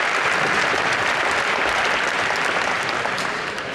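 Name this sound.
crowd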